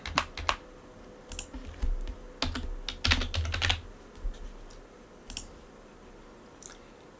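Computer keyboard typing: quick bursts of keystrokes, densest about three seconds in, then fewer, scattered taps.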